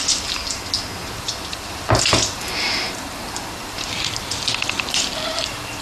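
Raw chicken thighs being pushed onto a metal rotisserie skewer by hand: soft wet squelches and small clicks, with one louder knock about two seconds in.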